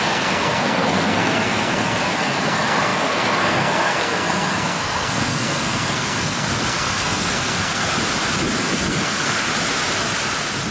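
Rushing noise of an express train's coaches speeding past in a heavy downpour, blending into the steady hiss of the rain as the train recedes.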